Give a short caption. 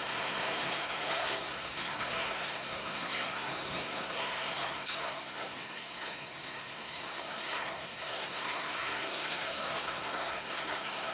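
Steady rain during a thunderstorm.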